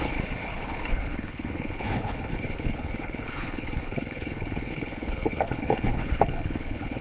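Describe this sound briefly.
Dirt bike engine running as the bike is ridden over a rough trail, heard from a camera mounted on the bike, with frequent knocks and rattles from the machine over bumps.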